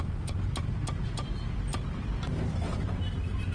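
Meat cleaver chopping roast meat on a thick wooden chopping block, sharp knocks about three a second that stop a little past halfway. A steady low rumble of street traffic runs underneath.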